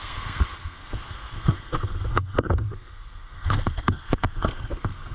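Water splashing and slapping around a stand-up paddleboard in shallow surf, with sharp slaps that come thick and fast in the second half, over a low rumble on the microphone.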